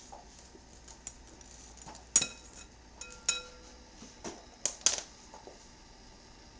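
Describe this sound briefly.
Glass fishbowl clinking and briefly ringing as a cat noses into it and knocks the candy canes inside against the glass.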